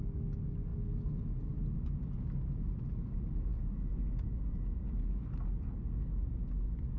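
Steady cabin noise of an Airbus A319 taxiing after landing, heard from a window seat: a low rumble from the engines at idle and the wheels on the taxiway. A faint steady tone fades out about one and a half seconds in.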